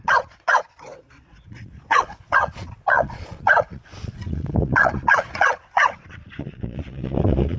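Staffordshire bull terrier barking in quick runs of three or four, about three runs in all. Near the end a shovel scrapes and digs into dry, sandy soil.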